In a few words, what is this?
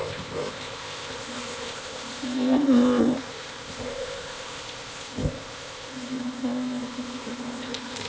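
honey bees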